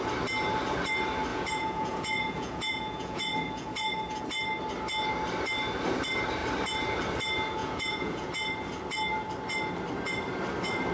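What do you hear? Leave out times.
A locomotive bell rings steadily, stroke after stroke, over the running noise of a GE B23-7 diesel locomotive.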